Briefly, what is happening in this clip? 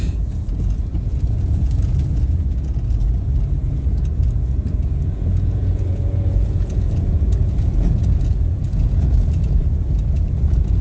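Steady low rumble of a moving car's engine and tyres, heard from inside the cabin.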